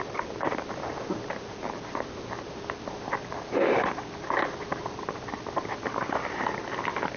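Small cardboard knife box being handled and opened by hand: scattered light clicks and scrapes of the card flaps, with a sharp tap about half a second in and a brief rustle about three and a half seconds in.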